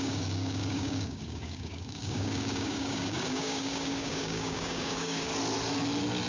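Two drag-race cars at the starting line, engines revving loudly with a short drop about one and a half seconds in. Both launch at full throttle, the engine pitch climbing about three and a half seconds in as they pull away down the strip.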